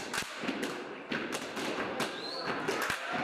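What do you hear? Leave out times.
Gumboot dancers stamping and slapping their rubber boots, a quick run of sharp thuds and smacks.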